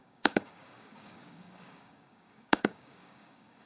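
Two computer mouse clicks about two seconds apart, each heard as a quick double tick of the button pressing and releasing.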